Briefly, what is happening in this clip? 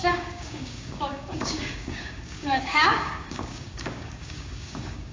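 A voice calling the cha-cha counts aloud in short bursts, over light steps of hard-soled dance shoes on a wooden floor.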